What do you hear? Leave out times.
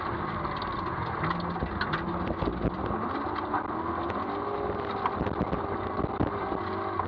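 Rover SD1 rally car's V8 engine heard from inside the cabin, revving up and falling back repeatedly under hard driving.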